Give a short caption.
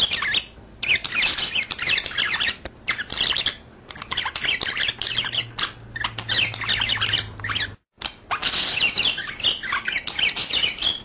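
Budgerigar warbling.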